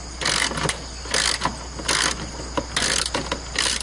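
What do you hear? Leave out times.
Hand ratchet with a 10 mm socket on a 6-inch extension, clicking in quick bursts of strokes as it backs out bolts of the lower air cleaner housing.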